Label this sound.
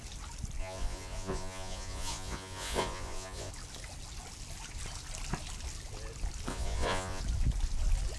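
tennis racket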